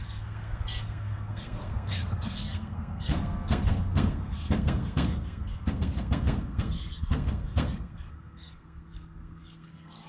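Birds calling in repeated short, falling chirps, with a flurry of sharp clicks in the middle. Under them runs a steady low hum, likely the motor of the spinning-wing decoy, that eases off near the end.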